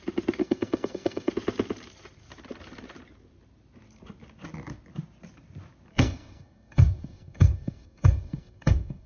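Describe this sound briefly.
Knocks and clicks from a vacuum cleaner being handled and moved on carpet, with no motor running.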